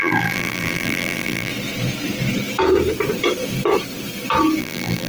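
Grated onions sizzling in oil in a large aluminium pot, stirred with a wooden spoon that scrapes and knocks against the pot four or five times from about two and a half seconds in. At the very start a rooster's crow trails off.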